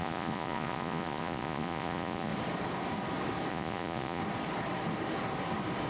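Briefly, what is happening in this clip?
Tymi Ustar-102 UV spot coater running at speed: a loud, steady mechanical noise with a high steady whine over it.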